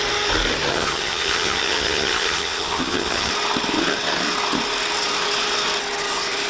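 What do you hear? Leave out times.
Electric hand mixer running steadily, its wire beaters whipping cream in a stainless steel bowl to stiff peaks.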